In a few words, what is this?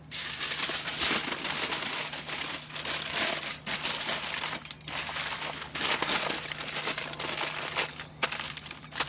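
aluminum foil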